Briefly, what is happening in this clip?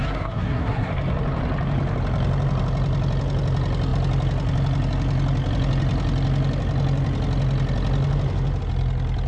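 Ferguson TE-20 tractor's four-cylinder TVO engine running steadily.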